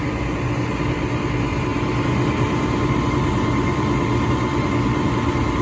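Gas furnace's draft inducer motor running with a steady hum while the hot surface igniter heats up, before the burners light.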